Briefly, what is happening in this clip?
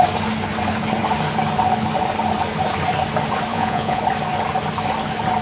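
Water running and filling in a model lift lock's chamber as the levels equalize, over a steady hum.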